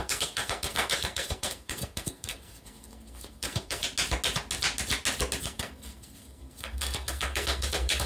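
A deck of oracle cards being shuffled by hand: rapid runs of light card-on-card clicking in three spells, with short pauses between them.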